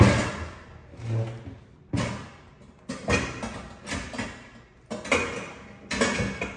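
Metal cooking pots clanking and clattering as they are moved about: a string of separate knocks, roughly one a second, each dying away quickly.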